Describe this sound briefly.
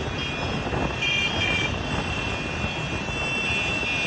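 Cars and motorcycles of a motorcade driving past: a steady din of engines and traffic, with long steady high tones sounding on and off above it.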